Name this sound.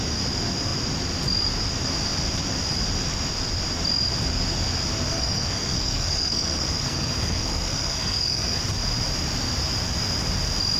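insects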